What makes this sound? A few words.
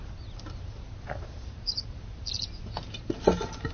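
rustling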